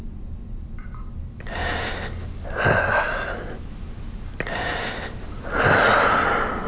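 A man breathing heavily: two deep breaths about three seconds apart, each a sharp in-breath followed by a louder, longer out-breath.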